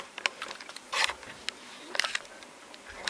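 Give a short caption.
Handling noise of a camera being picked up, moved about and set down on a table among papers.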